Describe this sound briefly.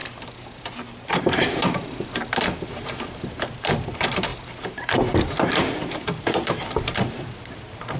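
Sony SL-HF500 Beta Hi-Fi VCR's tape-loading mechanism being pushed through its motions by hand, with no power: irregular clicks and clacks of its parts.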